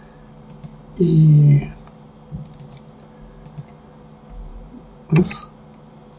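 Scattered faint clicks from a computer keyboard and mouse: a few short, separate taps as Blender shortcut keys are pressed.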